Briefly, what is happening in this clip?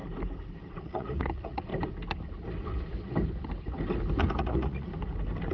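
Dull, steady rumble of wind and choppy harbour water around a small motorboat, with waves knocking against the hull.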